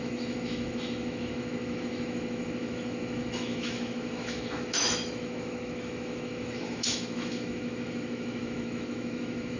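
A few sharp clinks of kitchen utensils against dishes, the loudest about four and a half seconds in, over a steady low hum.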